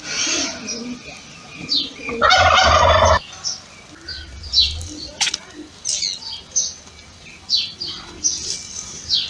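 Newborn kittens mewing: many short, thin, high-pitched squeaks scattered through. About two seconds in, a much louder burst lasting about a second covers them.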